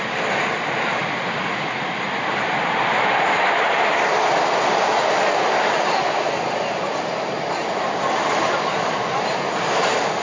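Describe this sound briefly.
Cabin running noise of a JR West 521 series electric train under way: a steady noise of wheels on rail with a few faint clicks.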